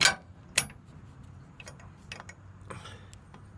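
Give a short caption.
Metal clicks and clinks of a hitch pin lock being worked onto a 5/8-inch hitch pin in a pickup's receiver hitch.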